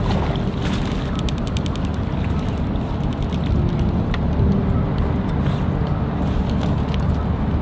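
Steady low outdoor rumble, with a short run of fast, light clicks about a second in.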